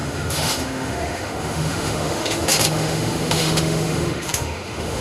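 An engine running steadily at a low, even pitch, easing off near the end, with a few sharp clicks and scrapes over it.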